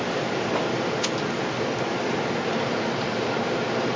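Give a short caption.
Steady fan-like whir and hum of a standing EF510 electric freight locomotive, its cooling blowers running.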